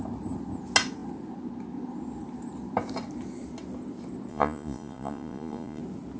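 A few faint, isolated clicks, about three, from stone geode halves being handled over a plastic box, over a low steady background hum.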